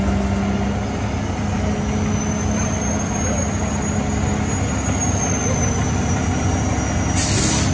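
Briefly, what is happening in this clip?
Fire engine's diesel engine idling steadily.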